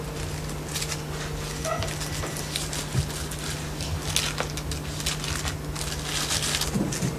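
Plastic bags rustling and crinkling on and off as they are handled, over a steady low hum.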